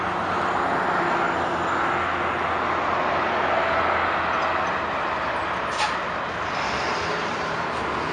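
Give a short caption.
Steady road traffic on a busy highway, cars and heavy trucks passing close by.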